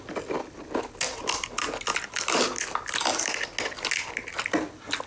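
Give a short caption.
Crisp, hollow fried panipuri shells cracking and crunching as two people bite into them and chew. The crunches come in quick runs, with a few louder bites standing out.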